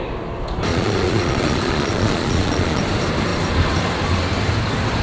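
A train on a Morgan steel hyper coaster rolling along its track with a steady, dense roar of wheels on steel rail, growing suddenly louder about half a second in.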